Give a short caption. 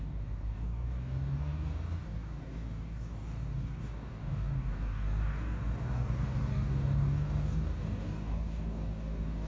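Heavy diesel earthmoving machinery running steadily, from a bulldozer and dump truck at work.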